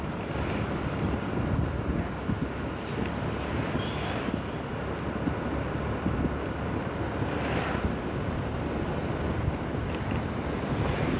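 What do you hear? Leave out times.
Wind rushing over the phone microphone while riding a motor scooter, over the scooter's steady engine and road noise. A few stronger gusts come and go.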